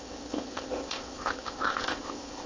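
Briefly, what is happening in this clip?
Close-miked biting and chewing of lumps of eating chalk.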